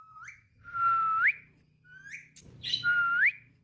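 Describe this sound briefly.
Indian ringneck parrot whistling.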